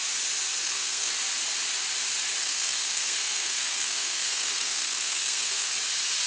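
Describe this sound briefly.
Plasma cutter cutting through half-inch steel.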